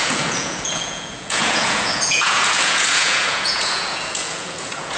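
Ball hockey game play: sticks and the ball knocking and thudding, with short high squeaks over a steady noisy background.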